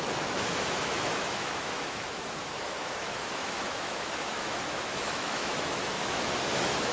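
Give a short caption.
Small ocean waves breaking and washing up a sandy beach.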